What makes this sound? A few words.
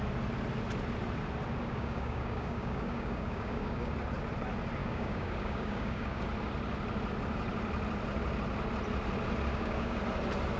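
truck engine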